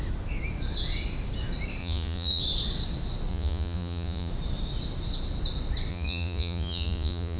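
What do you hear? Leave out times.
Small garden songbirds calling and singing.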